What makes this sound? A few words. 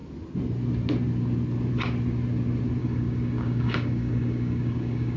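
appliance motor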